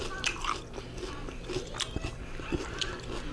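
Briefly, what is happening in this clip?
A person chewing a mouthful of food close to the microphone, with a few sharp wet mouth clicks scattered through it.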